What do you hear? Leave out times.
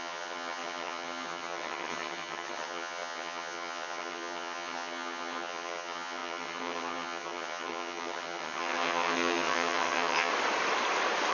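Shallow stream rushing over rocks, a steady rush of water with a few faint, brief voice sounds.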